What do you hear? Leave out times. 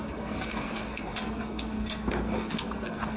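A person eating corn on the cob: small scattered clicks from biting and chewing.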